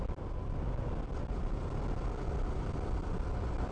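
Sport motorcycle riding along at a steady pace: the engine running mixed with heavy wind rush on the microphone, a steady, loud low noise.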